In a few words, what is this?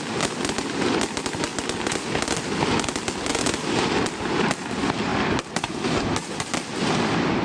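fireworks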